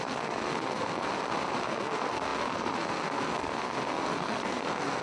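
Swollen, muddy flood stream rushing past as a steady noise of water.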